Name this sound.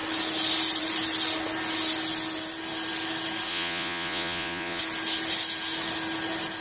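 hot air gun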